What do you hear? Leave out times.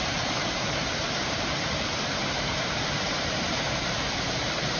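Mountain stream rushing over rocks and small cascades, a steady even rush of water.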